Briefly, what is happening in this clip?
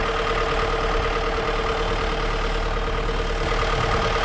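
John Deere tractor's diesel engine idling steadily, with a steady tone over the engine note.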